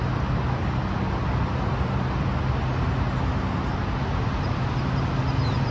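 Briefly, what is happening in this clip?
Steady low rumble of road traffic, with a few faint high chirps.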